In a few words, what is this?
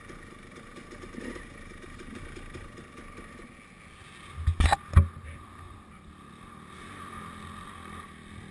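motorcycle engine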